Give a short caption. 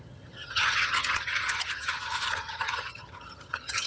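Close-up handling of a sealed plastic drink cup.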